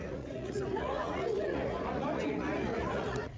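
Chatter of many students' voices overlapping in a school hallway, none of it clear. It cuts off abruptly near the end.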